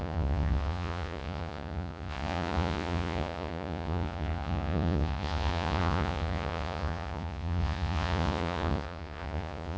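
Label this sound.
ocean waves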